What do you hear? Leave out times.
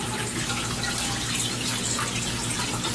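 Aquarium water trickling and dripping, full of small irregular ticks, over a steady low hum.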